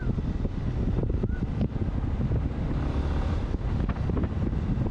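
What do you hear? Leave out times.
Steady wind noise rumbling on a GoPro 9's microphone as a motorcycle rides along a wet street, with the bike's running noise blended in.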